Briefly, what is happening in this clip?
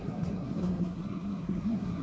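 London Underground 1992 Tube Stock train heard from inside the carriage as it pulls into a station: steady wheel-and-rail rumble with a motor whine falling slowly in pitch as the train slows.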